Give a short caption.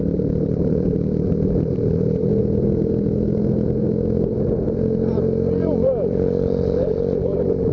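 Yamaha Factor 150 single-cylinder four-stroke motorcycle engine running while the bike is ridden.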